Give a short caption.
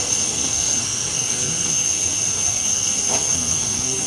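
Insects buzzing in one steady, unbroken high-pitched tone, with faint voices underneath.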